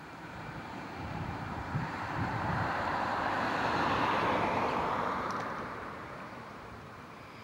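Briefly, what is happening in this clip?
Road traffic: a vehicle passing on the road.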